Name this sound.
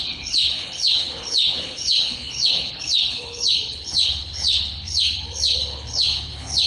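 bird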